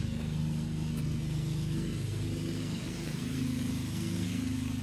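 An engine running steadily, its low hum wavering slightly in pitch.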